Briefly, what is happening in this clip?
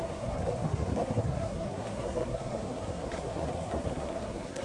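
A boat engine running steadily, a constant two-note hum.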